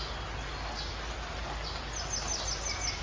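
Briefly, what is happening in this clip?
Wild birds calling over a steady hiss.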